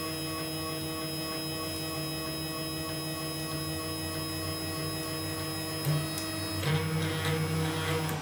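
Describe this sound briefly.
K8200 3D printer's Z-axis stepper motor running, turning the threaded rod through a misaligned motor-to-rod coupling.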